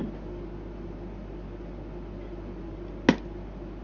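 A single sharp pop of the lips, about three seconds in, as a mouthful of air held in puffed cheeks is released: the 'breath and pop' cheek exercise used to learn circular breathing on the didgeridoo. Before it, only quiet room tone.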